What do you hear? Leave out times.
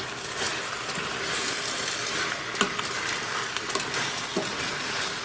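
Pasta in a cream sauce sizzling in a hot square copper-coloured pan while it is stirred with a spoon, with scattered light scrapes and taps of the utensil against the pan over a steady hiss.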